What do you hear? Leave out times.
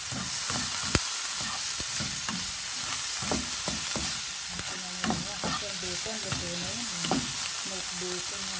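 Diced onion and bacon sizzling in butter in a nonstick frying pan as they are stirred, with a few sharp taps of the utensil against the pan.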